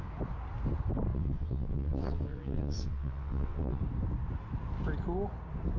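Wind buffeting the microphone in a steady low rumble, with indistinct voices; a short high-pitched sound about two seconds in and again about three seconds in.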